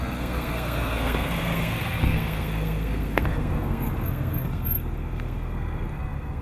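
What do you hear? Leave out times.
A car driving past.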